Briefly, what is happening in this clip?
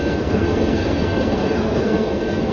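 Freight train of tank cars and covered hoppers rolling past at speed: a loud, steady rumble of steel wheels on rail with scattered sharp clicks over the rail joints and a thin, steady high ringing tone on top.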